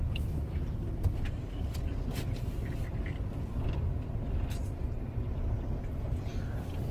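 Car engine and tyres rolling slowly, heard from inside the cab: a steady low rumble with scattered short clicks and pops.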